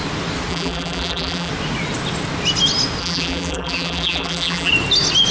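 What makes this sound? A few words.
songbird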